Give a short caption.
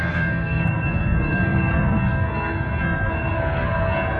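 V/Line A class diesel-electric locomotive hauling a passenger train past.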